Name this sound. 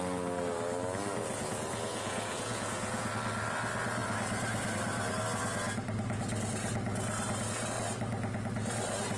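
motorcycle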